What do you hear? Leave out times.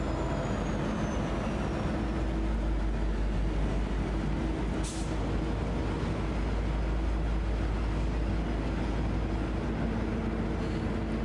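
Diesel locomotive running under a steady low rumble.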